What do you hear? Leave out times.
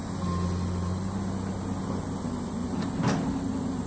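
Komatsu PC200 amphibious excavator's diesel engine running steadily under digging load, its note shifting a few times as the hydraulics work the boom and bucket, with a few sharp knocks from the digging gear.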